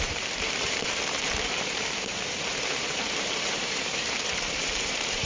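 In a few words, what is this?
rain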